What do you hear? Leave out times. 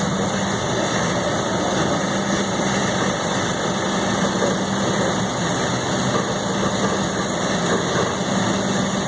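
Inside a TTC Flexity Outlook low-floor streetcar running on its rails: steady cabin noise of the car's running gear, traction equipment and ventilation, with a constant low hum.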